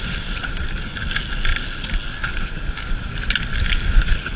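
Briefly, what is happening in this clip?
Mountain bike riding fast down a dirt trail: continuous wind noise on the microphone with tyre rumble and rattling from the bike, and sharp knocks as it hits bumps.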